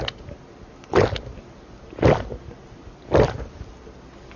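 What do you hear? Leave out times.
A person gulping down a glass of sparkling orange drink in one go, close to the microphone.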